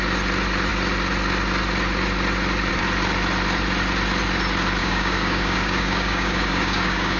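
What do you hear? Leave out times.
Diesel engine of a C3 concrete mixer pump running at a steady speed, with a constant hum and mechanical noise from the machine.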